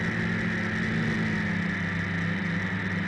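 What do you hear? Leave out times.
Electric multirotor drone's motors and propellers running, heard from its onboard camera: a loud steady high whine, with lower tones that rise and fall again and again as the throttle changes.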